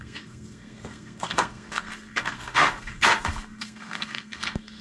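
Footsteps scuffing and crunching on a gravelly dirt floor: a run of short scrapes, loudest around the middle, over a steady low hum.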